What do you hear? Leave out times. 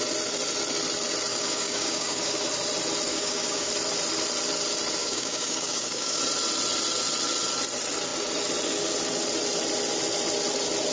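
Ferrari bench drill press running steadily on its roller-chain drive: a continuous motor hum with steady tones under the whir and rattle of the chain over its sprocket clusters.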